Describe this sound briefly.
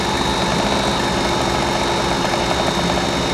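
Ryobi battery-powered caulk gun's electric motor and gear drive running with a steady whine as it pushes out polyurethane adhesive.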